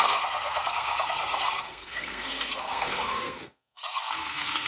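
Servo motors of Robosen K1 humanoid robots whirring rapidly as the robots drive their arms and legs through a performance routine. The whirring stops abruptly a little over three seconds in, then comes back for about a second.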